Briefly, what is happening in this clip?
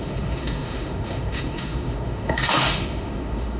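A series of small clicks and knocks as craft tools and paper are handled and set down on a tabletop.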